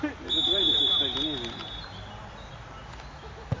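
A single long, steady whistle blast, typical of a referee's whistle, sounds for about a second and a half over men talking nearby. A sharp knock follows near the end.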